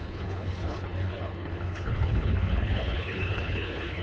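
Low, steady rumble of motor traffic on a city street, a little louder in the second half, with a faint whine that rises and then falls near the end.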